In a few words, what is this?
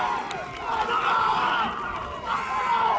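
crowd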